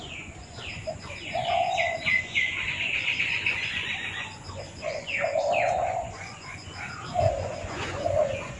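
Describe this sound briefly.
Birds chirping in short high calls.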